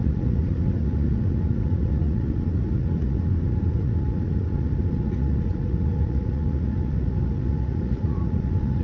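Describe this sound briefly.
Steady cabin noise of a Boeing 787-9 airliner on descent: the low rumble of its Rolls-Royce Trent 1000 engines and the airflow over the fuselage, with a steady tone running through it.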